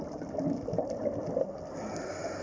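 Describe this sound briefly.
Scuba diver breathing through a regulator underwater.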